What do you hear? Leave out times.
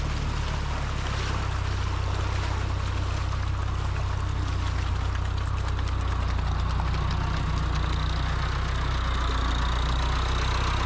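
Diesel engine of a farm tractor running steadily at low revs as it tows a dinghy on its trailer across wet sand and into the shallows.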